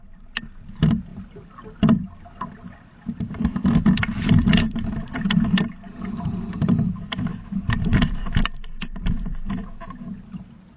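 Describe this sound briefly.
Small sailboat under way, recorded by a GoPro on board: water slapping and rushing against the hull and wind rumbling on the camera's microphone, with frequent irregular knocks and thumps.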